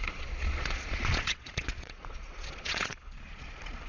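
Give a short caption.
Water splashing and sloshing around a Laser Radial dinghy's hull in strong wind chop, close on a GoPro's microphone.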